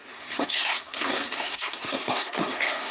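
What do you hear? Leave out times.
Cardboard box and plastic-bagged cables being handled: irregular rustling with a few light knocks as packing is moved around.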